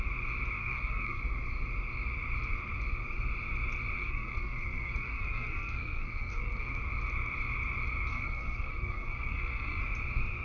Soundscapes > Nature
AMBForst-Summer Nighttime, Gravel Hiking Trail near campsite road, Mammoth Cave National Park, crickets, frogs, distant traffic QCF Mammoth Cave KY Zoom F3 with LCT 440 Pure
Nighttime along gravel hiking trail near campsite road, Mammoth Cave National Park, KY, summertime.
crickets, field-recording, forest, nature, nighttime, woods